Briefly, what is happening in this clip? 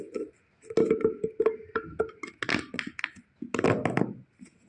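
Plastic pop tubes (corrugated stretch tubes) being stretched and bent by hand, their ribs popping open and shut in short, croaky bursts.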